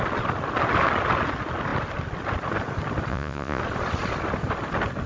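Wind buffeting the microphone of a riding motorcycle, in uneven gusts of hiss over a steady low rumble.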